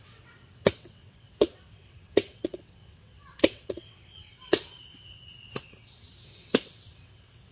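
Machete chopping at nipa palm fruits that have gone hard: about nine sharp strikes roughly a second apart, a few of them lighter.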